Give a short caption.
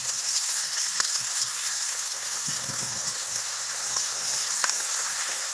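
Freshly added, pale raw potato slices deep-frying in hot oil in a wok.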